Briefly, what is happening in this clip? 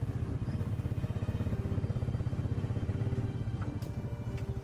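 A small engine runs steadily at a low speed with a fast, even pulse and no change in pace.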